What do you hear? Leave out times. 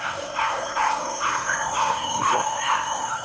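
Hunting dogs yelping.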